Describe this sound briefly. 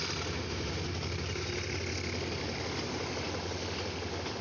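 A GEK-class GE diesel-electric locomotive runs loudly past, hauling coaches while shunting.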